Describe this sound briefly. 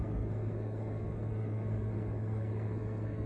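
Portable battery-powered fan running with a steady hum. Scattered sharp metal clicks and taps come from the parts of a hydraulic cab jack pump being handled and unscrewed.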